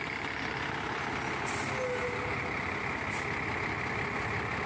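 Intercity coach's diesel engine running as the bus pulls slowly past, with short hisses of released air from the brakes about two seconds in and again a little after three seconds.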